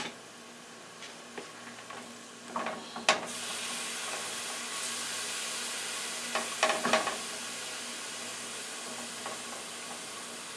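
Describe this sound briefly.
Chopped onions and garlic frying in olive oil in a stainless steel skillet, with a spatula scraping and tapping the pan several times as they are stirred.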